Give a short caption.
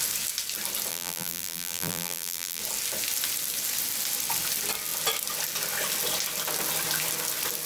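Flour-dusted pork slices and sliced onion sizzling in an oiled frying pan: a steady hiss with scattered crackles and pops.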